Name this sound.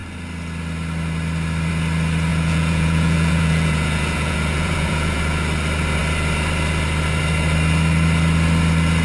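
farm machinery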